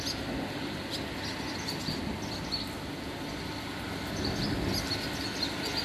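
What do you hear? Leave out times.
Steady wind-and-rain noise of a thunderstorm, with small birds chirping over it many times, short and high.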